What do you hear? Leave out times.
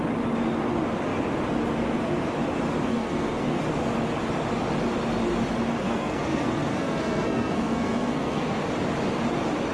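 N700A Shinkansen train pulling out of the platform and running past, a steady rushing noise with a steady low hum under it.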